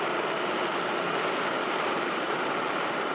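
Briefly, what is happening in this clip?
Propane torch burning with a steady rushing roar and a thin whistle. A few sharp clicks come early.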